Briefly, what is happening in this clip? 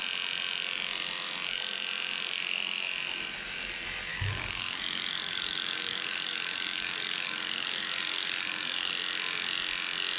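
Cordless electric dog clipper running steadily, a high even hum as it cuts through matted fur.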